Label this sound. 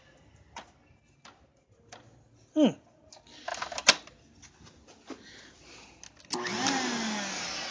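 vacuum cleaner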